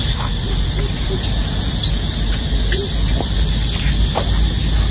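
Steady drone of insects, with a few short high chirps or squeaks about two, three and four seconds in.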